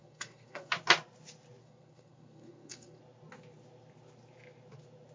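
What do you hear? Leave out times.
Small plastic parts of a figma action figure clicking and tapping as gloved hands pull off and fit its hair and accessory pieces.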